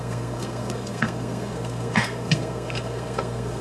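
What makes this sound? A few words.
spatula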